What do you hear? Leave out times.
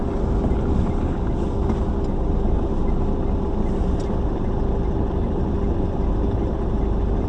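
Steady car engine and road noise heard from inside a moving car.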